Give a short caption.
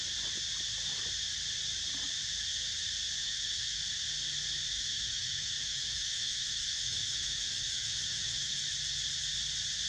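A loud, steady chorus of insects: a continuous high-pitched buzzing drone that does not let up.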